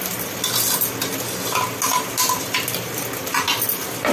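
Masala paste frying and sizzling in hot oil in a clay pot, while a spoon and a wooden spatula scrape and knock against the pot as it is stirred in, several sharp taps through a steady hiss.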